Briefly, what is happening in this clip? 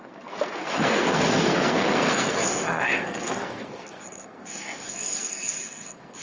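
Ultralight spinning reel with a hooked ladyfish on: the drag gives out high-pitched whining spells as the fish pulls line off, with the reel handle being cranked in between, and the fish close to stripping the reel down to its backing.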